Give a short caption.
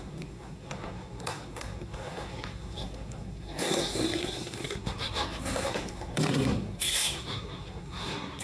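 Close eating sounds.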